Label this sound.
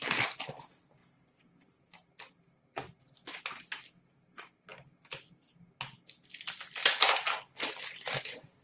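foil wrapper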